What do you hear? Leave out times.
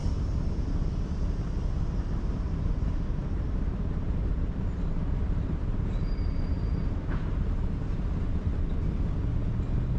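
Steady low road rumble of driving through city traffic.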